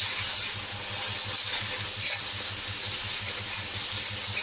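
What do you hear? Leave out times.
Onion-paste masala frying in oil in an aluminium wok over a low steady hum.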